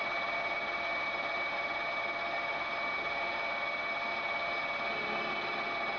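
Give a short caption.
Small metal lathe running with a steady whine as it turns a silver steel shaft.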